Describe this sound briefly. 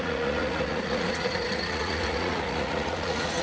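Electric sugar cane juicer's motor running steadily as cane stalks are fed through its crushing rollers.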